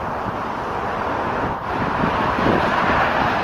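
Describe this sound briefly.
Airbus A380 on final approach, its four Rolls-Royce Trent 900 jet engines making a steady roar that grows louder as the aircraft nears.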